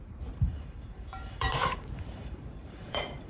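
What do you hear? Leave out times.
Plates and serving dishes clinking as they are handled and set down on a table.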